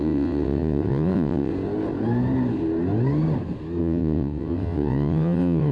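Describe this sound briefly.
Taiga Ekko electric snowmobile's motor whining, its pitch rising and falling over and over as the throttle is worked, over a steady rushing noise from the track in deep snow.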